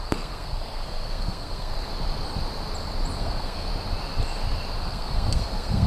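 Summer forest ambience: a steady high-pitched insect drone, with low wind rumble on the microphone and a couple of low thumps near the end.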